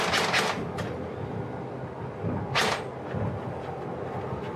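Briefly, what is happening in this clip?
Household knocks and clicks.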